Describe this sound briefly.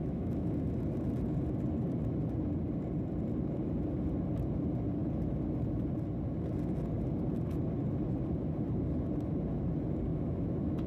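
Steady cabin noise of a Boeing 737-700 in the climb after takeoff, heard from a seat over the wing: the CFM56-7B turbofans' low, even rumble mixed with the rush of air over the fuselage.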